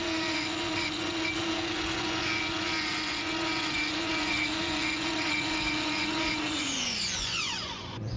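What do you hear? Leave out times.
Hand-held angle grinder grinding a cow's hoof.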